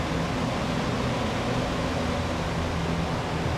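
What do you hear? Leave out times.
Water-damage drying equipment running: portable refrigerant dehumidifiers and air movers blowing, a steady rush of air over a low motor hum.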